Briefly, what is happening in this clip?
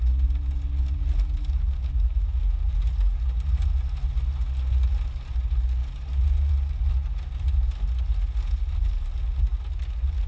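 Jeep engine running at low speed, heard from inside the cab as a steady low rumble while crawling along a muddy trail.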